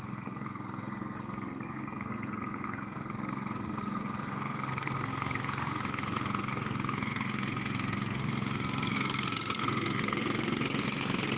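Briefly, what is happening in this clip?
Motorboat engines running at racing speed, a pompong and a speedboat.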